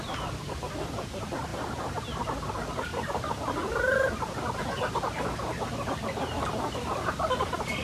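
Flock of Philippine native chickens clucking busily as they crowd in to be fed, with one louder, longer call about three and a half seconds in.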